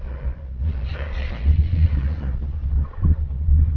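Wind rumbling unevenly on the microphone, with faint rustling.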